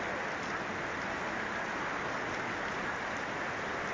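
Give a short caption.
Steady rushing of water, an even hiss that never breaks.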